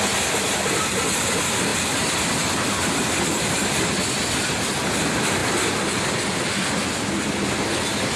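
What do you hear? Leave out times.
Freight cars rolling past close by: a loud, steady rumble of steel wheels on the rails, with clickety-clack as the wheels cross rail joints.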